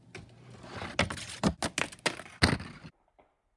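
A marble rolling down and dropping between paper chutes taped to a wall, with a series of sharp taps and knocks as it lands and bounces along the track. After a short quiet pause, a few more knocks come right at the end.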